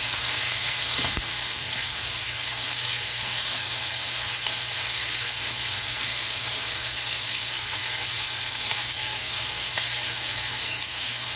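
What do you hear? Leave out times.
Thin-sliced New York strip loin steaks sizzling steadily in hot oil in a nonstick frying pan.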